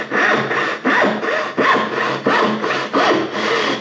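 Western hand saw cutting through a wooden board with steady back-and-forth strokes, about three a second, a rasping sound on each stroke. The sawing stops shortly before the end.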